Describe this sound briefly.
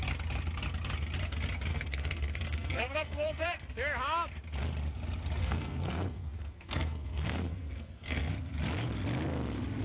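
A Chevrolet gasser's engine running with a heavy, loud rumble.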